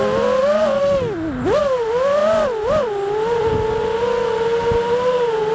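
5-inch Apex FPV quadcopter's brushless motors and propellers whining. The pitch swoops up and down with the throttle over the first three seconds, then holds fairly steady.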